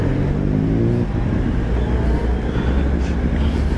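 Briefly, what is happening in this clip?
Motorcycle engine under way, its pitch repeatedly climbing and dropping back as the bike pulls off and accelerates through the gears.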